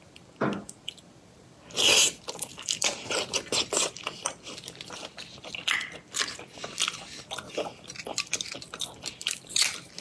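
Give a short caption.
Close-miked eating of shellfish: chewing and crunching, with the crackle of shells being cracked and peeled by hand, in irregular bursts with quieter pauses in between.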